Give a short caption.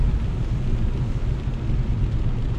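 Car cabin noise while driving in heavy rain: a steady low rumble of tyres on the wet road and the engine, with rain on the car. The rumble swells several times.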